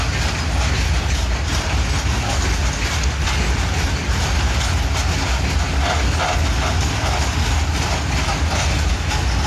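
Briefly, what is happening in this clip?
Loaded freight train of open coal wagons rolling past: a steady low rumble with wheels clicking over rail joints.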